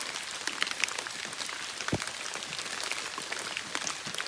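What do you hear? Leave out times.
Steady rain falling on the forest and lakeshore, an even hiss dotted with many small ticks of drops striking close by.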